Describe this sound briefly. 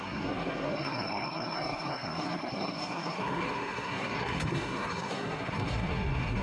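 CSX diesel locomotive rolling slowly past, its engine giving a steady low rumble while the wheels squeal in thin, steady high tones.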